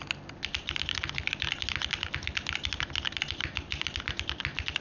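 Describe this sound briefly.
Mechanical keyboard typing: a Dots87 with Cherry MX2A Black linear switches on a polycarbonate plate with case foam and GMK Oblivion keycaps, typed in a steady stream of keystrokes.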